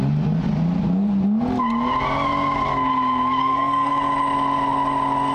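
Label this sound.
car burnout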